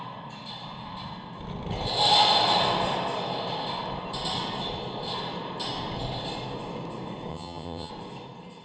Salida al puerto con materiales un día de tormenta - contact microphone
1 April 2013, 12:33